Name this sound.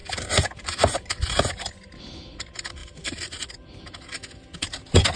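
knife cutting foam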